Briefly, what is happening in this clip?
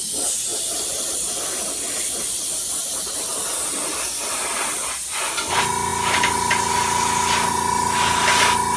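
Iwata airbrush hissing as it sprays paint, in long stretches with short breaks as the trigger is eased.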